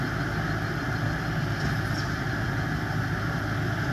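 Steady, low background hum and hiss with no distinct events.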